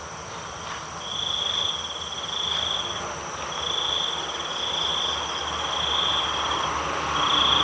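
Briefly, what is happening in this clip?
Night insects trilling.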